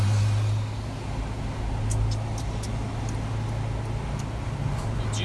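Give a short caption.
Honda K20A four-cylinder engine of an Integra DC5 / RSX Type S with an aftermarket exhaust, heard from inside the cabin while driving: a steady, loud engine note whose pitch rises and falls in steps as the revs change.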